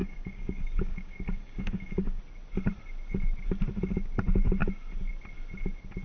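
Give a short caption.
Mountain bike rolling over a bumpy dirt single track, heard through a mounted action camera.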